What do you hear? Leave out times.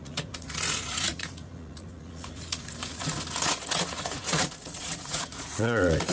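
A cardboard shipping box being cut and opened by hand: packing tape slit along the seams, and stiff cardboard flaps scraping and rustling as they are pulled back, with scattered sharp clicks and taps.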